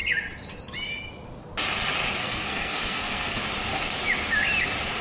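Birds chirping, a run of short rising whistled calls, then from about one and a half seconds in chopped onions frying in hot oil in a pan with a steady sizzle; another short chirp comes over the sizzle about four seconds in.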